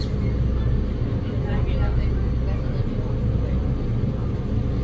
Trains, Arrival Terminal, From the station platform towards the exit
16 August 2016, ~20:00